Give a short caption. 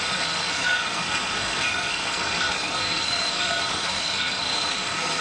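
Steady, loud running noise inside the cab of the Shay No. 9 geared steam locomotive: a continuous mix of steam hiss and mechanical rattle, with faint short tones coming and going through it.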